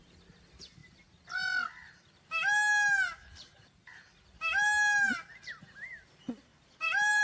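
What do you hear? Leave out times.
Indian peafowl calling.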